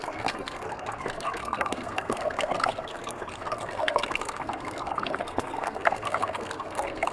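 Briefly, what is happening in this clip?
Shallow, partly iced-over stream trickling over rocks: a steady babble of many small splashes.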